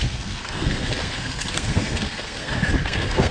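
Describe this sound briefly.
Enduro motorcycle engine running as it is ridden, its loudness rising and falling, with wind noise on the microphone.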